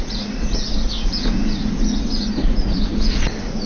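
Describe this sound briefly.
Small birds chirping and singing, with a steady low rumble underneath and a few faint clicks.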